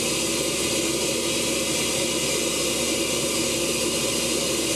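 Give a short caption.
Sandblasting rig running steadily, a loud hiss over a steady machine drone, as the abrasive blast cuts names into the memorial's marble through a stencil.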